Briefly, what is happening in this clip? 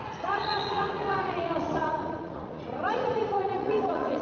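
Voices talking in a large hall.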